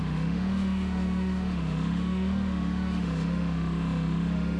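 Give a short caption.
Off-road vehicle's engine running under changing throttle, its pitch rising and falling again and again, with a few knocks and rattles.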